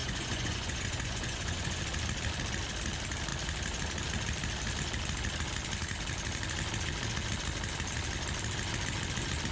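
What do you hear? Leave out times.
Two small scratch-built Webster model engines, spark-ignited single-cylinder four-strokes, running steadily together while they are adjusted toward idle. Both are runners that still need fine tuning.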